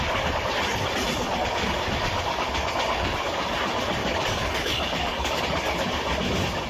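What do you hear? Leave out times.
Coaches of the Jammu Tawi–Kolkata Express running at speed, heard from the open doorway: a steady rush of wheels and wind over the rails.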